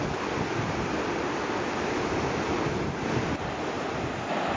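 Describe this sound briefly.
Wet-weather river flow rushing shallow and fast over gravel and debris: a steady, loud rushing of water.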